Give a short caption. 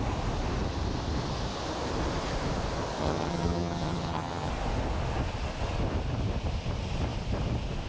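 Steady rushing of a tall waterfall, about 50 metres, crashing onto rocks, with wind buffeting the microphone.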